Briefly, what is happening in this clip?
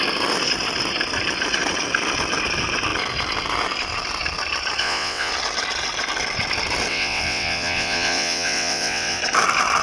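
Tamiya Wild Willy 2 radio-controlled car driving: its electric motor and gears run steadily with rattling.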